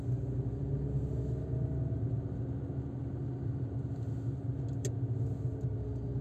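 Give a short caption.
A car driving, heard from inside the cabin.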